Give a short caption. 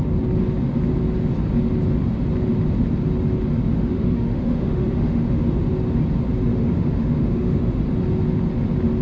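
Steady cabin drone of an Airbus A220's Pratt & Whitney PW1500G geared turbofans at idle while the aircraft waits on the taxiway, heard from inside the cabin. A deep, even rumble runs under a low hum that pulses evenly.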